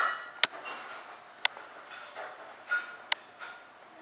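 A series of sharp clicks and knocks from hard objects being handled, three crisp ones standing out at uneven spacing, with short bright sounds in between.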